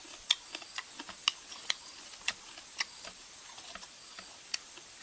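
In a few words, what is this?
chewing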